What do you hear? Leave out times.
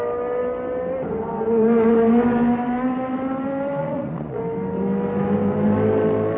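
1973 Formula One race car engines accelerating hard, the engine note climbing in pitch and dropping back at each upshift, several times over.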